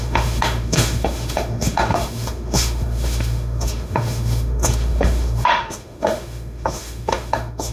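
Hands kneading dough in a stainless steel bowl: irregular slaps and knocks of dough and hands against the metal, about two or three a second, the loudest a little before five and a half seconds in, over a steady low hum.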